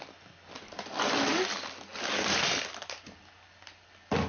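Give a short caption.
Sealed plastic bags of Lego Technic pieces being tipped out of a cardboard box onto a wooden table.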